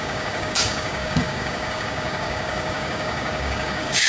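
Fire truck engine running at idle as a steady background drone. A sharp click comes about a second in, and a short, loud hiss comes near the end.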